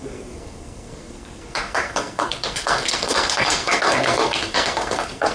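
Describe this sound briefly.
A small audience clapping.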